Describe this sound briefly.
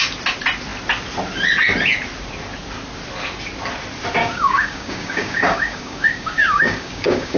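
Budgerigar chattering: a busy run of short chirps, clicks and warbled notes.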